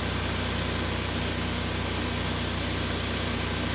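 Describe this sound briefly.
An engine idling steadily at an even speed, with a constant hiss over it and no change throughout.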